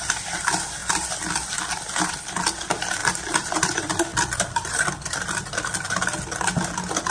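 Wire whisk beating eggs and sugar in a stainless steel bowl, its wires clicking and scraping against the metal in a fast, steady rhythm.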